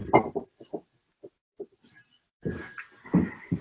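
A house window being shut with a sharp bang, followed by a scatter of soft knocks and thumps, then a busier run of knocks and thumps in the last second or so.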